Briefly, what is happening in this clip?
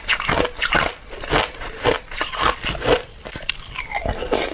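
Close-up crunching of hard ice chunks being bitten and chewed, a quick run of sharp crunches throughout.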